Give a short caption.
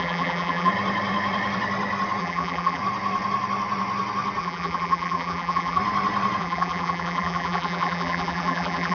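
Pfaff Creative 1469 sewing machine's motor running steadily while it winds a bobbin, a constant whine.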